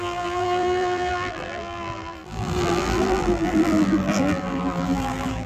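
Porsche 911 RSR race car's naturally aspirated flat-six engine running at high revs with a steady note. About halfway through it becomes louder and fuller, and its pitch drops in steps.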